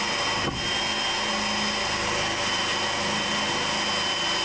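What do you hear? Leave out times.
Milwaukee M18 cordless drill running steadily at full speed, boring a hole up through a fiberglass truck canopy roof.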